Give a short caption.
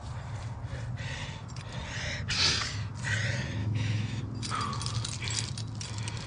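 Clinking and rattling of a trad climbing rack, carabiners and cams knocking together on the harness.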